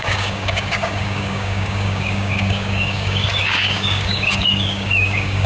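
Breath blown into a dry grass tinder bundle holding a bow-drill ember, with a brief puff about three and a half seconds in and a few crackles of dry grass handled early on. A bird chirps repeatedly through the middle.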